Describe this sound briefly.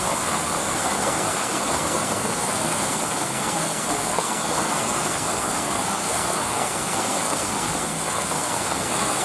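Steady rushing background noise, an even hiss with no separate sounds standing out.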